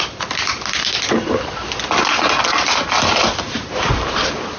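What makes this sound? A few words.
packaging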